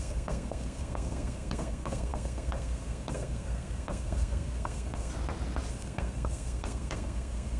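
Chalk writing on a chalkboard: a string of faint, irregular sharp taps and scratches as letters and symbols are written.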